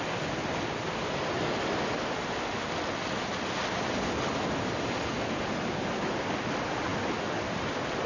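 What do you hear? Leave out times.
Sea waves breaking and washing among rocks on a rocky shore: a steady surf hiss that swells a little as each wave breaks.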